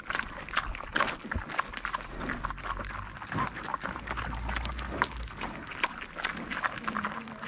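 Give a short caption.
Common warthogs feeding on alfalfa pellets close up: a rapid, irregular crunching of the pellets being chewed and nosed through.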